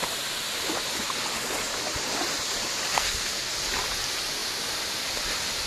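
Steady rush of a monsoon-fed waterfall and the rocky stream flowing from it, an even high hiss of falling and running water.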